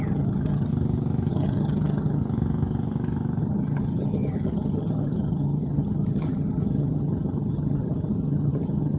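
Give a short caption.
A steady engine hum with no change in pitch or level, under faint background voices of people talking.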